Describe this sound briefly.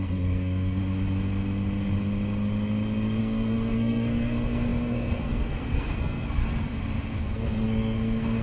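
Kawasaki Ninja ZX-10R's inline-four engine running under way at a fairly steady pitch.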